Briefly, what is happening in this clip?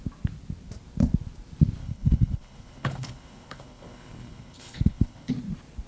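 Handling noise of equipment being set up at a lectern: irregular low thumps, knocks and a few sharp clicks, with no steady sound.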